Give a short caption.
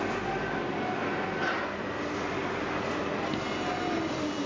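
Factory workshop din.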